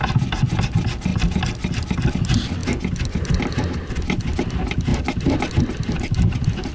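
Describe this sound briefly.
Hands fastening a Peugeot 307 tail light's fixing screws from inside the boot: irregular clicks and knocks over a low rumble.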